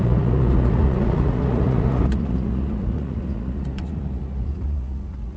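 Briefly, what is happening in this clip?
Honda CR-Z's 1.5-litre four-cylinder engine heard from inside the cabin while driving in sport mode, over tyre and road noise.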